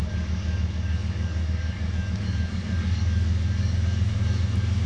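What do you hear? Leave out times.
CN freight train's diesel locomotives passing with a steady deep engine drone.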